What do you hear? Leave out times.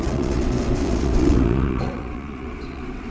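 DEVE hydraulic freight elevator car running with a steady rumble and hum.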